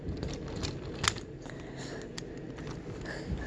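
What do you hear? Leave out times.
Toy trains being handled by hand on wooden track: scattered faint clicks and taps over low rustling.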